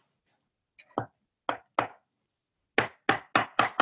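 A metal kitchen utensil knocking sharply against a baking dish, a string of separate clacks: three spaced out, then five in quick succession, about three a second, near the end.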